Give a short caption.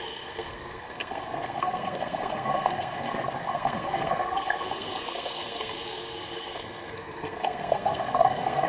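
Scuba diver breathing through a regulator, heard underwater.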